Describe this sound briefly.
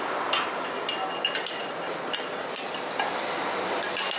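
Steel hand tools, a socket and an open-end wrench, clinking against the bolts and knife clamps of a plastic granulator's rotor during a knife change.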